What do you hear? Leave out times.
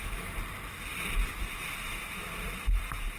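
Wind buffeting a helmet-mounted camera and mountain-bike tyres rolling and skidding over a loose dirt trail on a fast descent.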